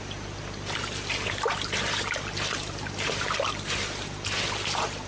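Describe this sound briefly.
Hands squelching and sloshing through wet mud and shallow muddy water.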